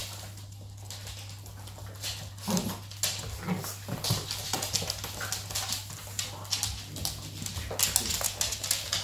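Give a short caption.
An adult dog and her puppies playing on a wooden floor.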